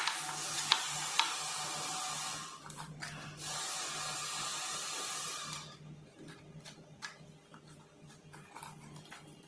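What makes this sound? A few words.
cordless drill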